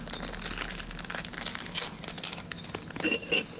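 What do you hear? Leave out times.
Packaging sachets crinkling and rustling as a hand rummages through them in a cup.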